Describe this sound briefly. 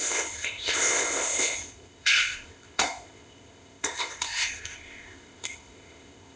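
Metal utensil clinking and scraping against a metal plate and pot while noodles are served and eaten. The clinks are sharp and irregular, with a few longer scrapes.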